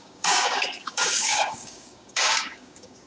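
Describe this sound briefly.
Scattered short noises of people eating at a table, with food and dishes being handled.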